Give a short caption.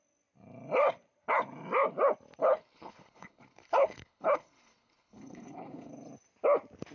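Small dog barking excitedly in quick runs of short barks, with low growls in between, while it digs into an animal's burrow.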